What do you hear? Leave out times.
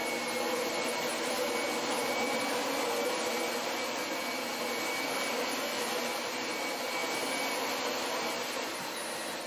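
A few clicks.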